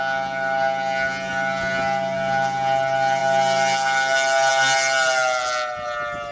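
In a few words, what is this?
siren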